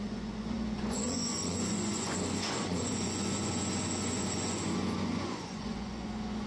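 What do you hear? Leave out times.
A large snow plow's engine running steadily as it works the street, with a few louder noisy flare-ups.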